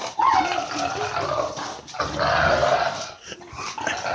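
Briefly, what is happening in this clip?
English bulldog growling and grunting in repeated bouts with short breaks as it tugs and mouths a plush toy duck in play.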